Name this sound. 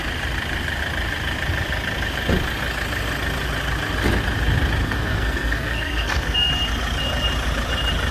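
reversing alarm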